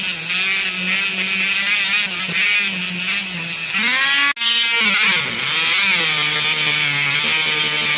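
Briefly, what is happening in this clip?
Handheld rotary tool running with a small polishing wheel buffing a steel putty knife blade, its motor pitch sagging and rising again and again as the wheel is worked against the metal.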